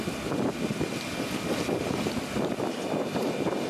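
Wind buffeting the microphone over the rush of water along a sailing yacht's hull under way, a steady rough noise.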